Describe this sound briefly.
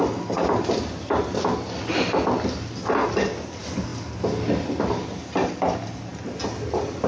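Wooden spatula stirring sliced onion, capsicum and tomato in a nonstick frying pan: irregular taps and scrapes of wood on the pan.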